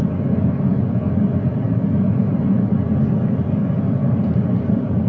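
A steady low background hum, even throughout, with no distinct sounds over it.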